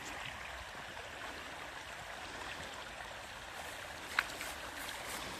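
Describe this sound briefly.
Muddy river flowing: a steady rush of water.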